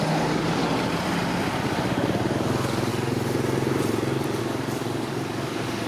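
A motor vehicle's engine running with a steady hum, its pitch dropping a little at the start and then holding.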